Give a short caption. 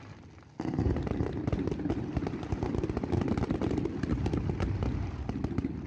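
Fireworks display.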